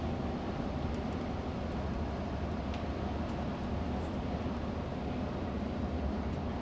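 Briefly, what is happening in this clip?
Steady engine and road noise from a moving tour coach, heard from inside the cabin.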